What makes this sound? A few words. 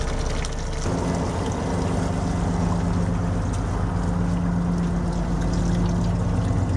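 boat engine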